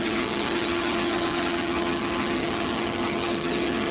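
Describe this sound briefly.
Electric pressure washer running, its motor hum under the loud hiss of the high-pressure water jet.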